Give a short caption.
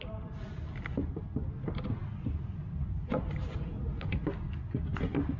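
White flat-pack desk panels knocking and creaking against each other as a side panel is pressed down onto the bottom board's dowels.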